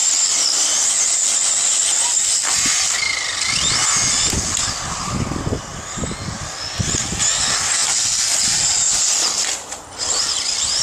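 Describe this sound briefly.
Team Associated B4.1 electric RC buggy driving: a high-pitched whine from its electric motor and gears that rises and falls as the throttle comes on and off, with tyre noise and a few sharp knocks as it bumps and crashes.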